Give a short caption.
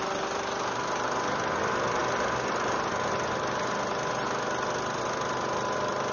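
Homebuilt hovercraft's engine running steadily at idle.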